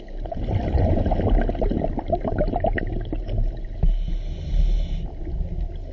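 Scuba diver breathing through a regulator, heard underwater: a stretch of bubbling from the exhaled air, then about a second of hissing inhalation, with a single knock just before the hiss.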